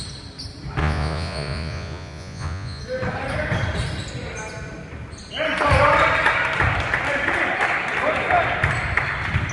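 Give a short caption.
A basketball bouncing on a hardwood gym floor as players dribble up the court, with players' voices calling out, in a large echoing gym.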